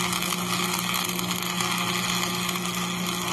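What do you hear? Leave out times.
Stick arc welding with a Lincoln AC-225 transformer welder, laying a bead on a steel plow bracket.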